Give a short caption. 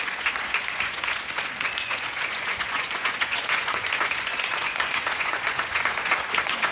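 Sustained applause from a large audience, many hands clapping steadily without a break.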